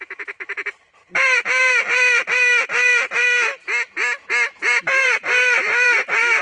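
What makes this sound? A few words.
goose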